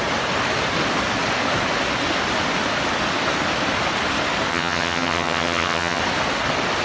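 Swollen floodwater of a river rushing and churning in rapids, a steady rushing noise.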